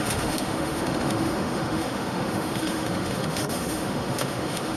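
Steady road and engine noise heard from inside a car's cabin, with a few faint clicks and ticks.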